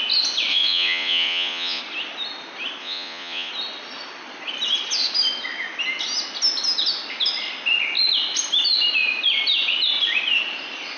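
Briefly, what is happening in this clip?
Birds chirping: a dense run of quick, high chirps and twitters that goes on throughout, easing off for a few quieter stretches.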